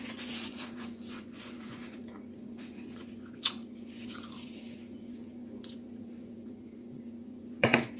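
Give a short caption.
A person chewing a mouthful of seafood boil (crab and shrimp).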